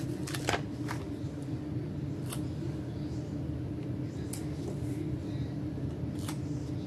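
A steady low hum underneath a few light clicks and taps as paper stickers are peeled from a sheet and pressed onto a planner page with tweezers.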